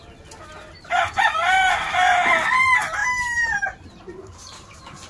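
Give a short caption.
Gamecock roosters crowing in three long calls.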